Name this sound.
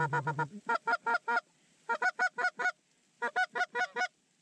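goose call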